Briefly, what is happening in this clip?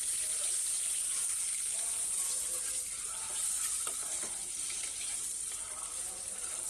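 Hard-boiled eggs frying in hot oil in a non-stick pan: a steady sizzle, with a few light clicks as they are turned.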